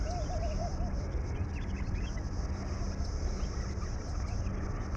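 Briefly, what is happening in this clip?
Birds calling outdoors.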